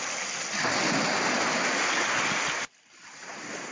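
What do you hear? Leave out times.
Sea waves breaking and washing over a pebble beach, rising and falling in several swells.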